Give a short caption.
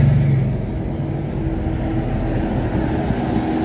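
Road traffic: car engines running and cars passing close by.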